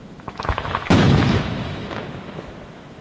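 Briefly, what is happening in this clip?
Aerial firework shells bursting in a display.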